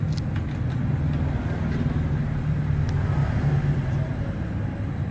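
Steady low background hum, with a few faint clicks about half a second and half a second in.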